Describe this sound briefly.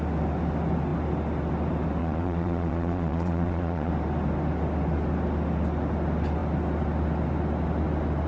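Steady low engine drone and rushing cabin noise from inside a moving vehicle, with a constant low hum and no change in pitch.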